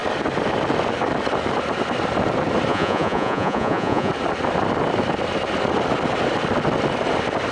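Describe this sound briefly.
BMW F800GS motorcycle's parallel-twin engine running steadily while riding along a dirt track, heard from the rider's helmet, mixed with a steady rush of wind and road noise.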